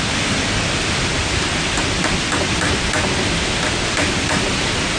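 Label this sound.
knocks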